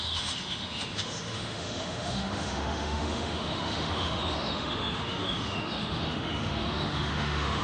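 Caged towa towa seed finches singing: quick runs of high, down-slurred chirps that repeat throughout, over a low steady background din.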